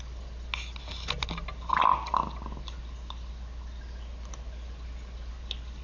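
A metal plastisol injector being pulled from an aluminium bait mold and set down in its cup: a sharp click about a second in, then a clunk with a short ring about two seconds in, over a low steady hum.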